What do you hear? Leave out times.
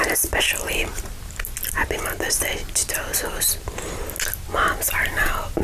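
Close-miked chewing and mouth sounds from eating soft ravioli, with frequent sharp clicks of a metal fork against the plate.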